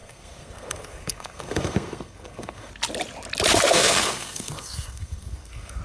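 A largemouth bass released back into the lake splashing loudly beside a kayak about three and a half seconds in. A few lighter knocks and a thump of handling come before it.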